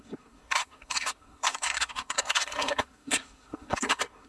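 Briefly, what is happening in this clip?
Hands handling a thread spool and a plastic home sewing machine while threading it: a string of small clicks, taps and rustles.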